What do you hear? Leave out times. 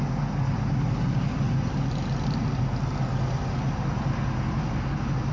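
Car engine idling at a standstill, heard from inside the cabin as a steady low hum, while vehicles pass in front in several swells.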